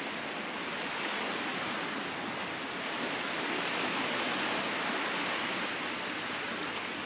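Steady rush of sea surf breaking along the shore, swelling and easing slightly.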